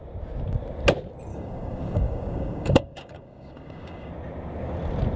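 Pickup truck door being handled: two sharp knocks almost two seconds apart, the second the louder, then a rustling noise that grows toward the end.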